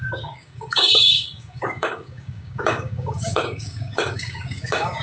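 Butcher's knife chopping lamb intestine on a wooden log block: about five sharp, separate knocks, starting a little before halfway.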